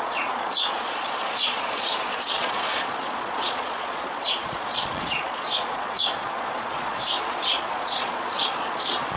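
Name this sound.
bird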